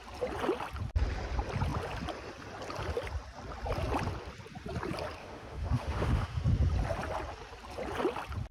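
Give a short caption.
Bare feet wading through ankle-deep shallow sea water, sloshing and splashing with each step in a steady walking rhythm, with wind rumbling on the microphone.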